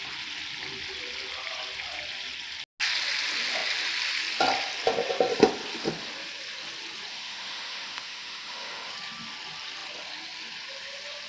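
Marinated chicken pieces sizzling in shallow oil in a nonstick frying pan on a low flame. Around four and a half to five and a half seconds in come a few knocks as the glass lid is set on and handled, and after that the sizzle goes on, a little quieter, under the lid.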